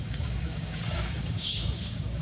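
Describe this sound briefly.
A young monkey squeals.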